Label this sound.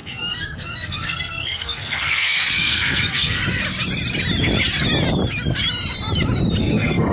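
gull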